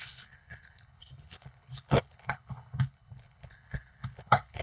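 Paper pages being handled and shuffled in a ring-bound journal: soft rustles with a few light clicks and taps scattered through.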